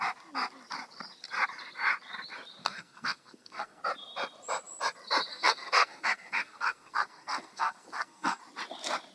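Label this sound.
dog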